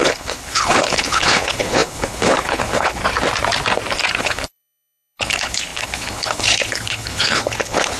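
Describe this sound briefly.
Close-miked crunchy bites and chewing of crisp snacks, a quick crackling run of sharp crunches.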